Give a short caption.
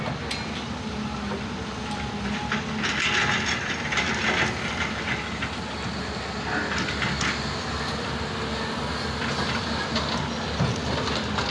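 Hyundai -9 series crawler excavator's diesel engine running steadily under hydraulic load while it digs a trench.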